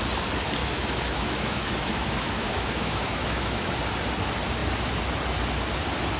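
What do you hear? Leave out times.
Steady rush of flowing stream water, an even unbroken noise.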